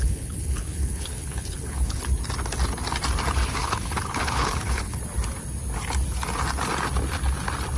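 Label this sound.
rustling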